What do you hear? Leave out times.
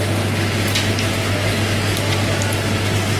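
Steady hiss and low hum of a commercial kitchen's ventilation, with a few faint clicks and soft squishing as steamed crayfish meat is pulled from the shells by gloved hands.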